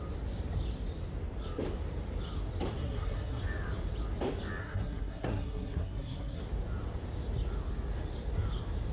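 Crows cawing several times, in short single calls, over a steady low rumble of a railway station with a train standing at the platform.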